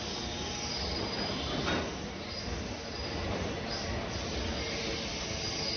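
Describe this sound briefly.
Vapi–Virar passenger train running along the platform, its wheels squealing in shifting, gliding high tones over the steady rumble of the coaches.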